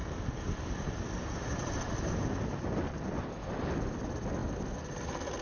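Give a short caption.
Go-kart's small four-stroke engine running steadily under load as the kart drives along.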